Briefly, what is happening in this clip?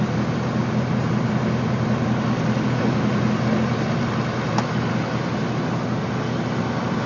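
Car engine idling steadily.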